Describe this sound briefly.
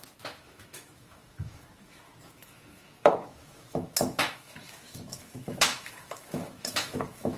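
Kitchen work on a wooden table: irregular clinks and knocks of a white enamel bowl and utensils as butter, flour and sugar are worked into a tart dough by hand.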